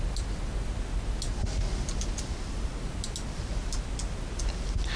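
Light, irregular clicks of a computer mouse and keyboard, about a dozen in a few seconds, over a faint steady hum, with one soft thump about one and a half seconds in.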